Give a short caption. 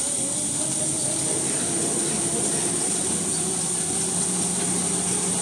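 Dental bib napkin paper processing machine running, a steady mechanical whir with a high hiss and a tone that creeps slowly upward.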